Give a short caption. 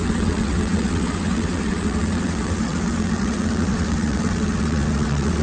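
De Havilland Tiger Moth's Gipsy Major four-cylinder inverted engine and propeller running steadily at high power, heard from the open cockpit with wind rushing over the microphone, during the takeoff run and climb-out.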